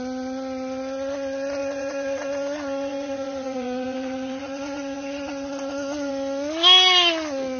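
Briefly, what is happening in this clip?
Two-wheeler electric disc horn sounding continuously while held under water in a tub: a steady tone.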